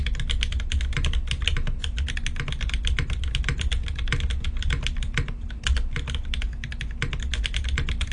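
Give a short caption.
Fast continuous typing on an F2-84 mechanical keyboard with lubed, linear Cherry MX Black switches fitted with 65 g springs, in an aluminium plate, under GMK keycaps.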